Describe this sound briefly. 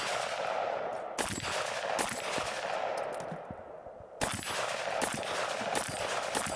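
Competition gunfire with steel targets clanging and ringing as they are hit.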